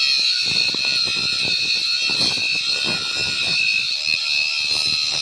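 Homemade angle grinder, a 775 DC motor spinning a cutting disc, cutting into a rusty metal bar: a loud, steady high-pitched whine of disc on metal with rough grinding chatter underneath, cutting off suddenly at the end.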